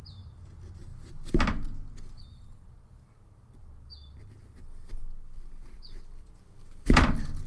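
Two loud knocks about five and a half seconds apart, from hand-carving a pumpkin with a small knife at a table, over a steady low rumble.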